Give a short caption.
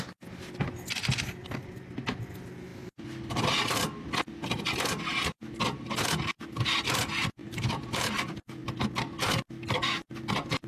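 Liquid coffee creamer pouring from its plastic bottle into a glass carafe.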